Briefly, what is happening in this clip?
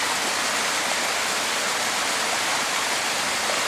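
Steady rush of running water churning into a koi pool.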